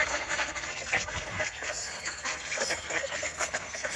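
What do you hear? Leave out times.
A large flock of mallards quacking continuously, many calls overlapping into a steady din, as the ducks crowd in begging to be fed.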